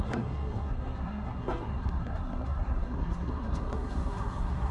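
Riding noise from a 2022 Indian FTR 1200 motorcycle on the move: a steady rush of wind with the 1203 cc V-twin engine running underneath.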